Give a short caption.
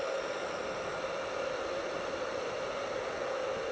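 Small gas flame burning at the tip of a thin metal tube, a steady hissing rush with a wavering low whistle.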